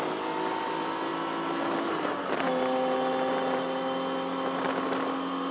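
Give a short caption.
Race-prepared 1973 Datsun 240Z's inline-six engine heard from inside the cockpit, pulling hard with its pitch rising through the gears.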